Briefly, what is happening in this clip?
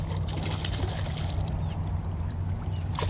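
A small hooked snook splashing at the water's surface as it is reeled in to the rocks.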